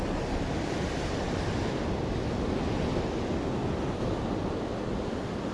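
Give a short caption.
Steady sea surf breaking against a concrete tetrapod breakwater, with wind buffeting the microphone.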